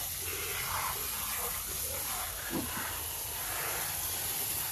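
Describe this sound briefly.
A jet of water from a handheld spray gun hissing steadily as it washes mud off plastic toy trucks.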